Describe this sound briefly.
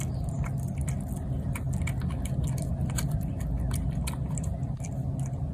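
A cat chewing wet pâté cat food off a plate: a run of small, quick, wet clicks close to the microphone.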